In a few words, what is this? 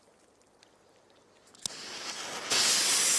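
firecracker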